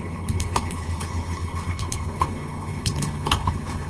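Irregular light clicks from a computer keyboard and mouse as the modelling software is worked, over a faint steady hum.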